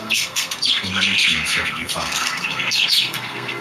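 Budgerigar chattering in a quick, steady run of short chirps, many of them falling in pitch, several a second, while it mounts and rubs against a plush toy in mating behaviour.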